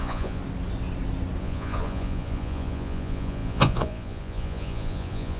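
A small bass being landed on a bass boat: two sharp knocks close together about three and a half seconds in, over a faint steady hum that stops at the first knock.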